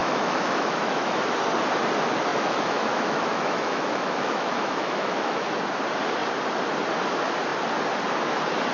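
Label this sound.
ocean waves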